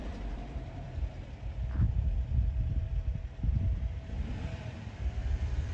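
Uneven low outdoor rumble with a faint steady hum above it, and short thumps about two seconds in and again near four seconds.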